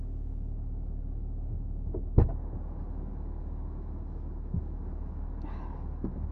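Stage 2-tuned BMW idling steadily, heard from inside the cabin. One sharp knock comes about two seconds in, and near the end there are the rustles and light bumps of a passenger getting into the seat.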